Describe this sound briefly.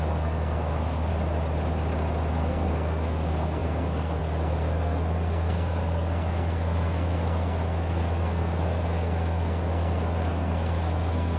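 Tractor engine running under load, driving a Bearcat flail forage chopper through its PTO while chopping green hay.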